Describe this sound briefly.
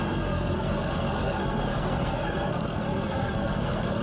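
Two-stroke motorized bicycle engine running under way through an expansion pipe with a silencer.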